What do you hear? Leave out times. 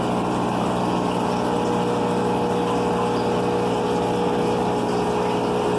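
Aquarium filtration running steadily: a water pump hums with a constant tone while air bubbles stream up through the tank water.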